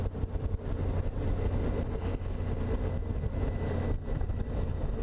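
Suzuki V-Strom's V-twin engine running steadily while the motorcycle rides over a gravel road, with noise from the tyres on loose gravel.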